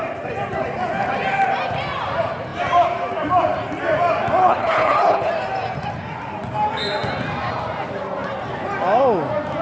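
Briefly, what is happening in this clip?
A basketball being dribbled on a hardwood gym floor, with voices of players and spectators calling out over it.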